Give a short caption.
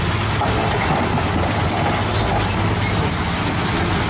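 Diesel dump trucks running steadily with their beds tipped up, rock and earth sliding and pouring off the beds onto the pile.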